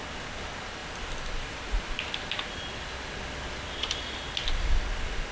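A few faint clicks from a computer keyboard and mouse, spaced out between about one and a half and four and a half seconds in, over a steady background hiss.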